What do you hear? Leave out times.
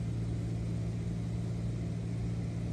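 A small aircraft's engine droning steadily in flight: a constant low hum that holds the same pitch throughout.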